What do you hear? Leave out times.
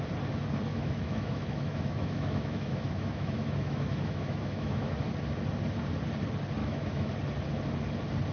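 An Indesit IDC8T3 8 kg condenser tumble dryer running mid-cycle: a steady, even hum from its motor as the drum turns.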